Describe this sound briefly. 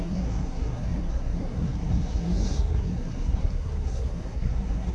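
Busy city road traffic: a steady low rumble of idling and passing engines.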